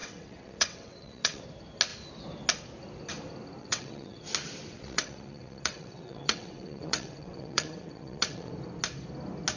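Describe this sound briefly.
Hammer striking the top of a thin steel rod held upright in the soil, driving it into the ground.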